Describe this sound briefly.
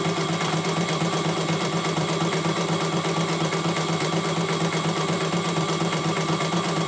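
CNY E900 portable computerized embroidery machine stitching a design, its needle running at a steady, fast, even rhythm.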